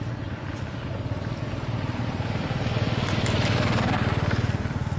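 A motor vehicle passing by: its engine is heard as a low, fast pulsing that grows louder to a peak about three and a half seconds in, then fades away.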